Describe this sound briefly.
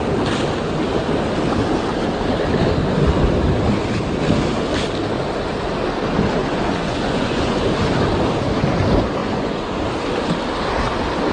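Sea surf breaking and washing over rocks just below, with wind buffeting the microphone.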